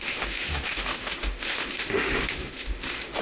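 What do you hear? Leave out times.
Foil trading-card booster packs crinkling and crackling irregularly as they are lifted out of their box and handled.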